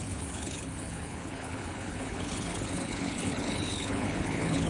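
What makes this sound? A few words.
traffic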